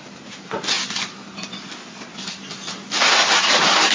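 Tissue paper rustling and crinkling as it is handled and pushed into a wicker gift basket: a few faint soft rustles at first, then louder, continuous crinkling from about three seconds in.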